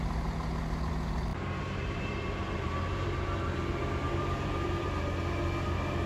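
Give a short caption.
Class 170 Turbostar's underfloor diesel engines running steadily.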